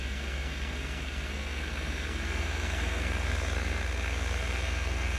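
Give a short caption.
Paramotor engine and propeller running steadily in flight.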